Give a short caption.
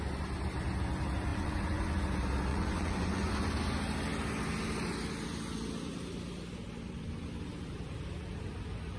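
Diesel tractor engines running as tractors pull out and drive past one after another: an older red tractor, a large John Deere and Massey Fergusons.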